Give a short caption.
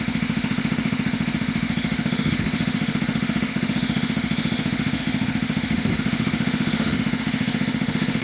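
Yamaha Warrior ATV's single-cylinder four-stroke engine idling steadily.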